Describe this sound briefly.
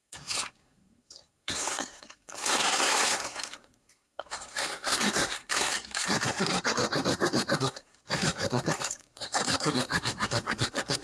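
Firewood being cut with a hand saw: a few short cracks and scrapes.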